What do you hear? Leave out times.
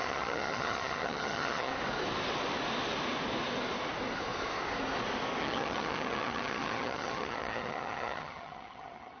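Japanese level-crossing warning alarm ringing with an evenly repeating tone.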